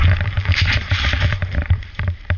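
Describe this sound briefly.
Snowboard sliding through powder snow, its hiss coming in surges, over a low wind rumble on the camera's microphone and frequent sharp knocks.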